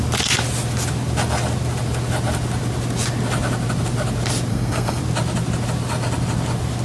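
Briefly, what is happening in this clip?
Pen nib scratching faintly on notebook paper while writing.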